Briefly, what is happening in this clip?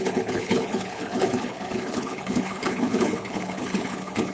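Piko Mandy toy washing machine switched on.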